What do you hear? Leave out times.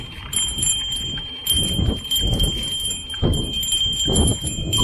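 Mountain bike rolling over a rough dirt singletrack, with bumpy tyre and trail rumble and wind on the microphone.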